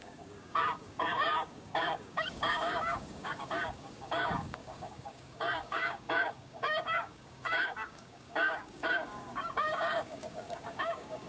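A flock of snow geese calling: many short, high calls, about two a second, overlapping throughout.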